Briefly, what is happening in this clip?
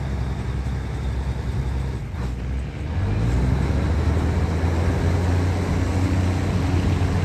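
RHN diesel railcar's engine pulling away under power, heard from on board.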